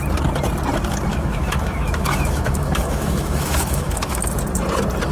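Eating and food-handling noises, with scattered small clicks and ticks of biting, chewing and handling takeout food, over a steady low hum inside the car cabin.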